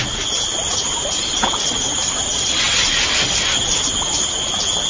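A steady, high-pitched insect trill, even in level, with a fast, regular pulsing in its upper part.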